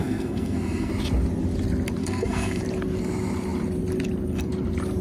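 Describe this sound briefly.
Steady low hum and wind-and-water noise around a small fishing boat.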